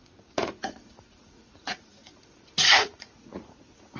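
A few short mouth sounds of a person sipping milk from a plastic cup and swallowing, with a louder hissing breath-like burst about three seconds in.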